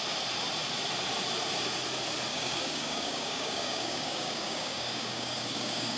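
Ski boat engine running steadily at speed as it tows a water skier past, with the rush of water from its wake.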